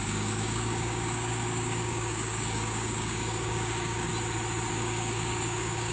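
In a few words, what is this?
tractor engine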